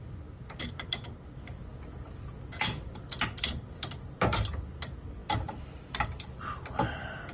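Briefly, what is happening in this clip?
Two steel combination wrenches clinking against each other and against a fitting as it is turned a little at a time. The sound is an irregular run of sharp metallic clicks and taps.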